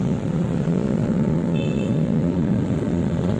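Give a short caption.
Steady road noise of motorcycles and scooters running past in traffic.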